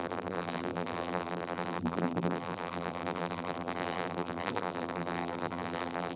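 Steady rumble of a SEPTA Broad Street Line subway train, with a couple of faint knocks.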